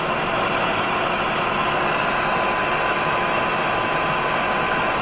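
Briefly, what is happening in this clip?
Metal lathe taking a heavy roughing cut in solid 1045 steel with a CNMG carbide insert under flood coolant, a steady grinding machine noise of the running lathe and the cut.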